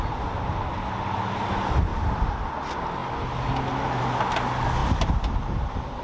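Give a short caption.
Road traffic going by: passing vehicles' engine hum comes and goes under a steady noise bed.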